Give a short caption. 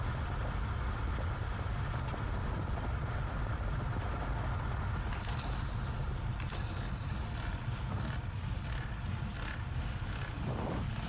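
Wind buffeting the microphone of a camera on a moving bicycle: a loud, steady low rumble with gusty rushes.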